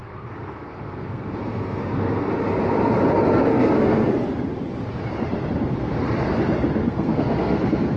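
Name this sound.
train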